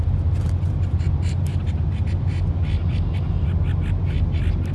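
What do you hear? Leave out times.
A steady low outdoor rumble.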